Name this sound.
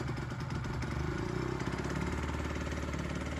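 motorcycle engine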